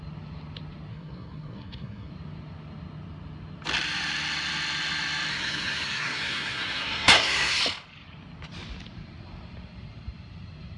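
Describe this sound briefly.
Hettich Blue Max hinge boring and inserting machine running through three cycles.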